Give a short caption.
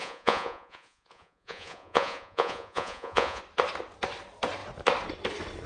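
Paint roller being rolled back and forth through paint on the ribbed ramp of a plastic roller tray to load it.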